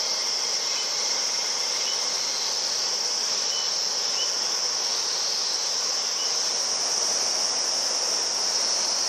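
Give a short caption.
Dense chorus of insects, a continuous shrill high-pitched ringing with no breaks, over a steady rushing noise.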